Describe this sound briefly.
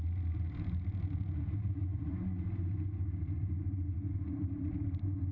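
A 1991 Mazda Miata's 1.6-litre four-cylinder engine with stock exhaust, running at speed on track and heard from inside the cabin, with wind and tyre noise. The engine note rises and falls with the revs, and a few rattles come through from the car over bumps.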